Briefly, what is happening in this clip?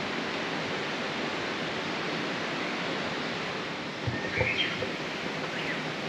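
Steady outdoor rushing noise.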